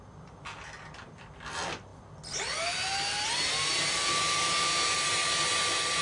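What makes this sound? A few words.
cordless drill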